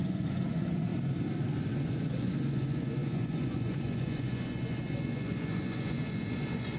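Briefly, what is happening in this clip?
Loud steady low rumble of running engines.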